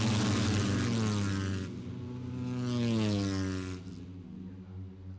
Silverstone Circuit, Towcester, UK - british motorcycle grand prix 2019 ... moto three ... fp3 ... contd ...
british motorcycle grand prix 2019 ... moto three ... free practice 3 contd ... maggotts ... lavalier mics clipped to bag ... backgound noise ...